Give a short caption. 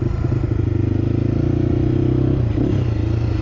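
Crossfire HJ250 dirt bike's engine running at a steady throttle while the bike is ridden, with wind and road noise. Loose rattles and clatter come in as it rides over a rough, stony track.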